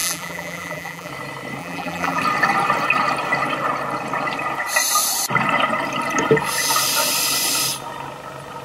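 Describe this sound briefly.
Scuba diver breathing through a regulator underwater, faint.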